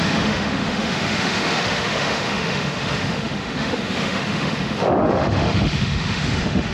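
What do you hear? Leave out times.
Wind buffeting the microphone and choppy water rushing past a sailboat's hull, with a low steady drone under it from the boat motoring.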